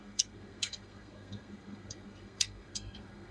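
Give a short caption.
Sharp plastic clicks and taps as a TV remote's circuit board is fitted back into its plastic case.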